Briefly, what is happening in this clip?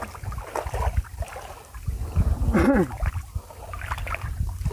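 Water sloshing with light splashes and small knocks as a fishing net is worked through shallow water, over a low wind rumble on the microphone.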